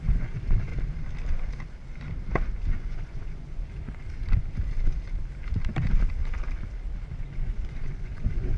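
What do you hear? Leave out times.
Mountain bike descending a dirt singletrack at speed: tyres rumbling steadily over the ground, with frequent sharp knocks and rattles as the bike hits bumps.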